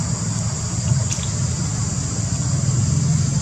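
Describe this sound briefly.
Steady outdoor background.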